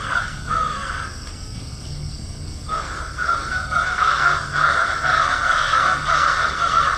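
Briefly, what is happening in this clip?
A flock of birds cawing in bursts.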